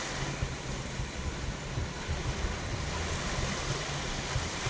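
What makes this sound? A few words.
waves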